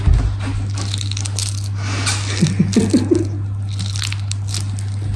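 Hands squeezing and picking up a sticky oat-and-honey biscuit dough in a bowl: scattered small clicks and rustles over a steady low hum.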